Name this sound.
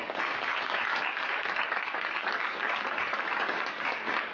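audience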